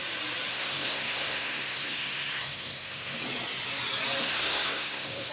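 Automatic power drill running as it drills a hole through the carbon-fibre wing skin: a steady hissing whir that turns higher and a little louder about two and a half seconds in.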